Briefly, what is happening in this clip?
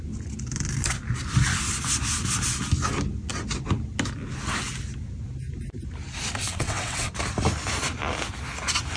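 Hands handling a glossy paper sticker book: pages rustling and turning, and die-cut stickers being peeled off their sheets, in several stretches with sharp clicks and taps here and there.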